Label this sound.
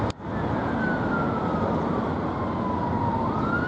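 siren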